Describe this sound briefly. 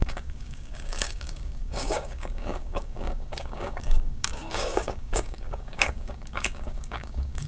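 A person biting and chewing crunchy food close to the microphone.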